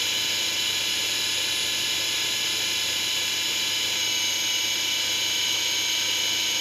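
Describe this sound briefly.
E-sky Big Lama coaxial electric RC helicopter in flight, heard from its onboard camera: a steady high whine of its electric motors and gear train.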